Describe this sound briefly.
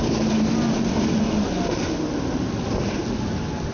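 Boat engines and rough inlet waves, with wind buffeting the microphone.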